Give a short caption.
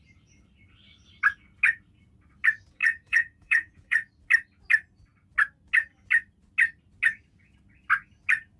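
Yellow-vented bulbul (trucukan) calling.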